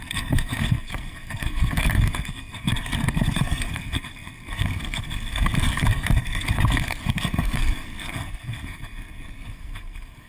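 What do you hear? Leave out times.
Downhill mountain bike running fast over a dirt trail: tyres rumbling over dirt and roots, with the bike rattling and knocking on rough ground in irregular surges.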